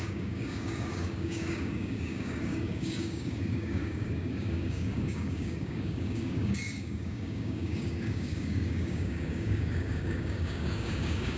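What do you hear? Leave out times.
Double-stack intermodal freight cars rolling past, a steady low rumble of steel wheels on rail.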